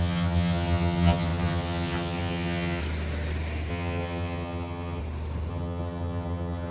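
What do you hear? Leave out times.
Heavy diesel engine running steadily with a deep, even hum.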